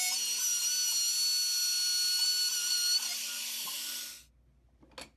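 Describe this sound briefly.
Shapeoko CNC router milling a wooden jig: the Carbide 3D router spindle's high whine and cutting hiss.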